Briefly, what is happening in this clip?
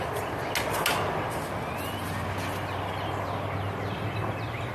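Outdoor ambience: faint bird chirps and short twittering calls, with a few sharp clicks and a low steady hum underneath.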